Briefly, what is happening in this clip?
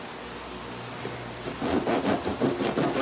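Bread knife sawing through a crusty loaf on a wooden cutting board.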